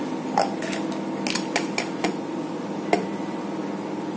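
A stainless cocktail shaker being emptied into a plastic cup of ice: a handful of sharp clinks and taps of metal and ice, spread over the few seconds, over a steady low hum.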